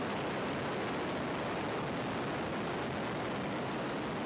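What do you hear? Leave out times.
A steady rushing noise with no pitch or beat, like wind or a jet's roar.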